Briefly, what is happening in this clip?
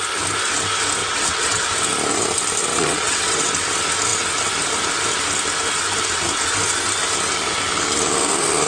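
Triomph electric hand mixer running steadily, its beaters whipping eggs and sugar in a stainless-steel bowl. The mixture is being beaten to a thick, pale, cream-like foam that makes the cake batter light.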